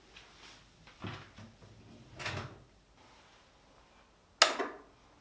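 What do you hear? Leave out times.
Household handling sounds in a small tiled bathroom.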